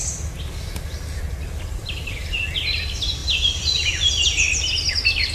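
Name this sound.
birds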